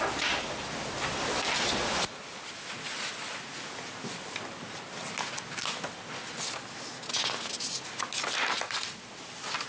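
Rustling and scattered soft clicks of a person moving about and handling things. A faint background hiss drops away abruptly about two seconds in.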